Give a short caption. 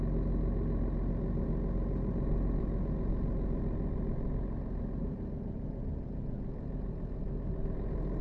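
Setra S 315 NF city bus with a manual gearbox, its diesel engine running steadily.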